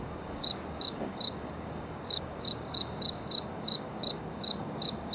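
A cricket chirping: short, high, clear chirps at about three a second, with a pause of about a second near two seconds in.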